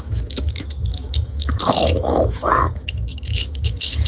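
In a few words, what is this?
plastic toys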